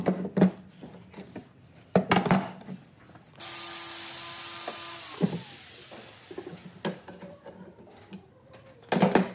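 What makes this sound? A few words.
power tool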